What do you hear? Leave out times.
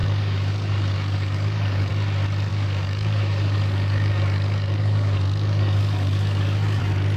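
Farmall B tractor's four-cylinder engine running steadily under load while pulling a grain drill, heard up close from the tractor.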